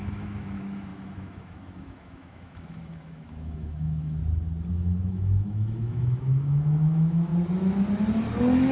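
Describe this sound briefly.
Single-turbo 1997 Toyota Supra Mk4 straight-six with a TRD exhaust.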